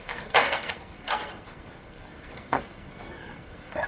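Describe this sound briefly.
Handling noise from a Samsung LCD TV panel and its metal back chassis being tilted and flipped up on a quilted moving blanket: a few brief scrapes and knocks.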